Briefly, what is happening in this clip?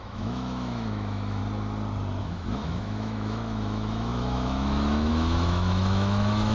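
Benelli TRK 502X motorcycle's parallel-twin engine accelerating away through the gears.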